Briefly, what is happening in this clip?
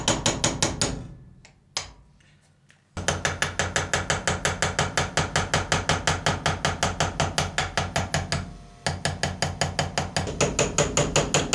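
Rapid, even taps of a small hammer on a hand chisel, cutting an engraved design into a steel hammer head held in a vise.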